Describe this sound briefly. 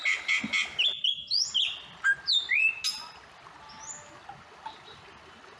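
Bali myna calling.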